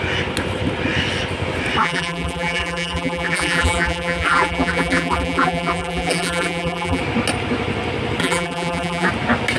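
A metal ladle scraping and knocking in an iron wok while greens and chillies simmer over a wood fire: scattered sharp clicks over a steady hiss.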